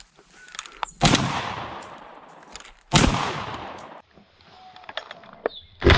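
Three shotgun shots fired at thrushes in flight, about two seconds apart, each followed by a long fading echo.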